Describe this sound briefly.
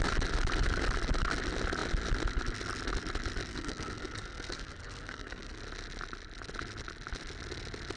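Go-kart engine running as the kart laps, heard from a camera mounted on the kart.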